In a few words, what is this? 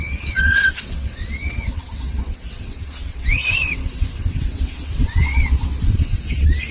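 eagle chick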